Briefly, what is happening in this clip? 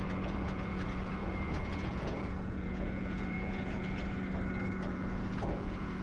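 Case IH MX120 tractor's diesel engine running steadily at a constant pitch while towing a fertilizer spreader, with a thin steady high whine and a few faint knocks.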